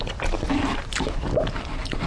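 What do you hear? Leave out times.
Close-up eating of hot and sour glass noodles.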